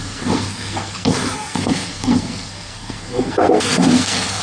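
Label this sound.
stirring pan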